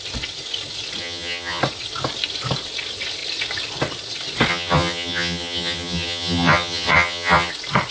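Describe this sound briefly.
Kitchen knife cutting tomatoes on a wooden cutting board: irregular sharp taps of the blade striking the board, coming in short quick runs.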